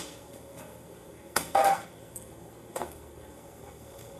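Kitchen utensils clattering on a work surface as they are put down and picked up: a few short knocks, the loudest a double clatter nearly one and a half seconds in.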